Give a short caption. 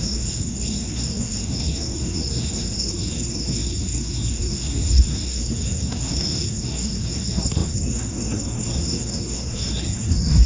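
Night insects chirping in a steady, fast, evenly repeated high-pitched pulse over a low rumble.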